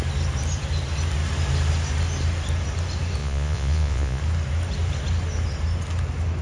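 Outdoor background noise: a steady low rumble with faint, scattered high chirps above it.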